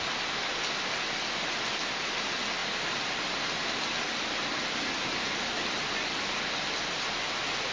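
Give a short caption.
Steady rain falling, a continuous even hiss that neither builds nor eases.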